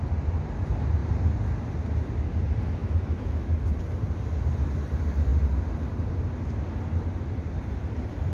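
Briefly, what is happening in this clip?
Steady outdoor city ambience: a low, fluctuating rumble of distant traffic mixed with wind buffeting the microphone.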